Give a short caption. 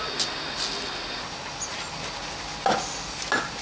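A handful of short, sharp clicks and knocks over a faint steady hiss.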